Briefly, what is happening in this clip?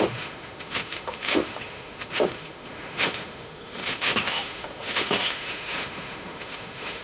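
Fresh leafy greens being sliced by hand against a curved sickle blade.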